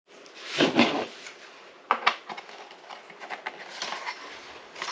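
Small plastic pieces being handled: a rustle about a second in, then scattered light clicks and taps of plastic against plastic.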